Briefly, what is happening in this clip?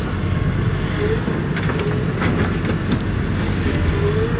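Volvo EW140C wheel excavator's diesel engine running steadily under hydraulic load, with a wavering whine as the boom and bucket move.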